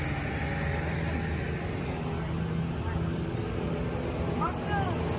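Steady low rumble of a motor vehicle engine running, with faint voices in the background.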